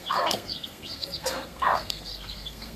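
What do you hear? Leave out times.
Young chicks peeping continuously in quick, high cheeps.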